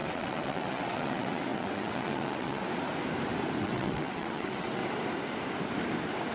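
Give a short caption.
Sea surf breaking and washing in over rocks on a sandy shore: a steady rush of waves and foam.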